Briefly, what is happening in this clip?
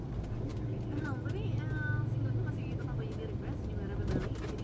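Inside a slow-moving car: a steady low engine and road rumble, with indistinct voices over it.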